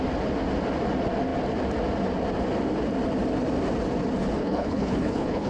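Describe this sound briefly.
Tokyo Metro 8000 series subway train running at speed through a tunnel, heard from inside the car: a loud, steady rumble of wheels and running gear.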